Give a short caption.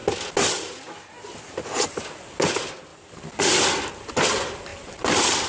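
Cardboard box being torn open by hand: packing tape and cardboard flaps ripping in a dozen or so short, irregular bursts.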